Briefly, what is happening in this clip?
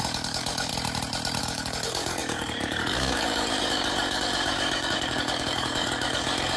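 Stihl TS 800 two-stroke cut-off saw running at high revs with a 400 mm diamond wheel, wet-cutting a concrete pillar.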